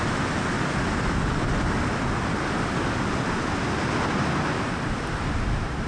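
Steady wind blowing, with low rumbling buffets of wind on the microphone under a soft hiss.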